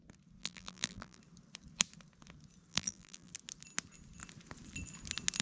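Wood campfire crackling, with irregular sharp snaps; the loudest comes about one and a half seconds in.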